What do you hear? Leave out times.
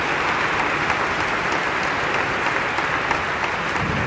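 Audience applauding in a hall.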